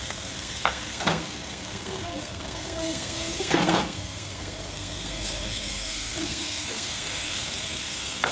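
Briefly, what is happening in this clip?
Glazed pork ribs sizzling on a hot grill grate over open flame, a steady hiss broken by a few sharp pops and crackles as the glaze and fat drip and flare.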